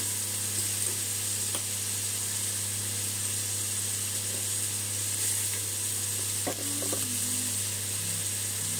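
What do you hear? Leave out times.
Tomato masala sizzling in hot oil in a kadhai while a spatula stirs it.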